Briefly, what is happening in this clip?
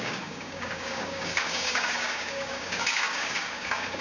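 Diesel engines of a tracked excavator and other earthmoving plant running steadily under load.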